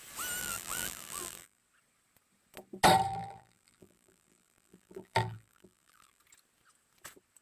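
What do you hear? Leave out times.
Chainsaw cutting a birch trunk, the audio sped up.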